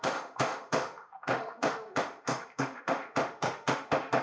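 A solid-plastic 3D-printed hammer striking a thick nail in a block of wood again and again, the blows quickening from about three to about five a second. A faint steady ring sounds under the strikes.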